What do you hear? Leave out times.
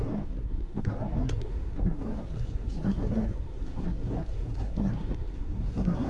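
Strong storm wind buffeting the microphone in irregular gusts over a steady low rumble, the wind of a large tornado passing close by.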